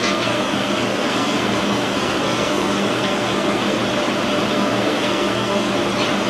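Battered cauliflower deep-frying in a pot of hot oil: a steady sizzle and bubbling, with a low steady hum underneath and a few faint clicks of metal tongs against the pot.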